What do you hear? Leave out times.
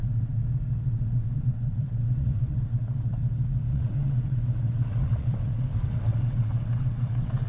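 Steady low engine rumble of an off-road vehicle crawling slowly along a dirt trail.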